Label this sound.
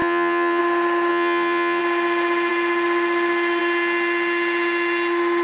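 router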